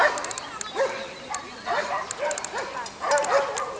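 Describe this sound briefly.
A dog barking in short, repeated barks during an agility run, while a handler calls out.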